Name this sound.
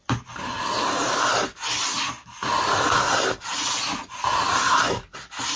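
hand plane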